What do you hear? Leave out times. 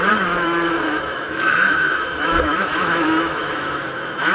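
Yamaha YZ125 two-stroke motocross engine revving hard under racing throttle, its pitch climbing and falling again and again as it is worked through the track.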